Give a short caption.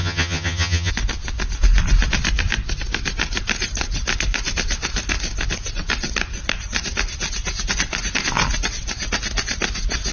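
Wax crayon rubbed in quick back-and-forth strokes over paper laid on a textured plastic rubbing plate, a dense scratchy rubbing.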